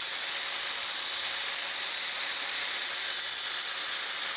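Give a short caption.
Ozito angle grinder with a diamond brick-cutting blade running without a break and grinding into a clay brick: gritty cutting noise over a steady high whine from the motor and blade.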